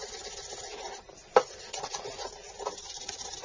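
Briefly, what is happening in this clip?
A cordless rotary tool's spinning abrasive bit grinding tarnish off a copper bowl: a harsh, high rasping hiss that stops and resumes several times as the bowl is repositioned, with scattered sharp ticks of metal on metal.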